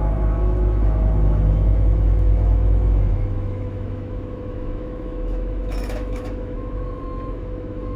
Road Works - Malvern Wells, Worcestershire, UK
Men and machines resurfacing the road. Recorded with a Sound devices Mix Pre 6 II and 2 Sennheiser MKH 8020s